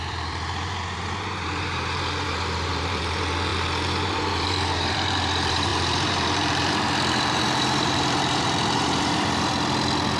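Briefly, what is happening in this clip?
Sonalika DI-50 RX tractor's diesel engine running steadily under load while its rear-mounted rotavator tills the soil.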